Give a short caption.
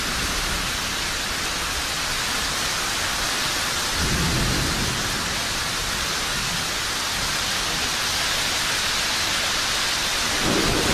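Heavy rain falling steadily, with low rolls of thunder rumbling several times.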